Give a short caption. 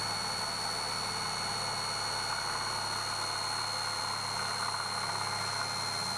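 Corded hammer drill running at a steady high whine as its bit drills into ceramic wall tile.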